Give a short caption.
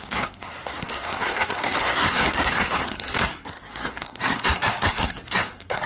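Gallon zip-top plastic bag holding uncooked bow-tie pasta and paint, being shaken and squished: the plastic crinkles, with irregular sharp clicks as the pasta pieces knock together.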